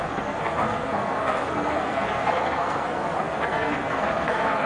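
Steady rain falling, a continuous even hiss with faint scattered drop ticks; it cuts off suddenly at the very end.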